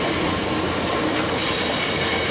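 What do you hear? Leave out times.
Budd-built stainless-steel passenger cars of VIA Rail's Canadian rolling past on a curve: a steady rumble and clatter of steel wheels on the rails, with high wheel squeal that comes and goes and shifts in pitch.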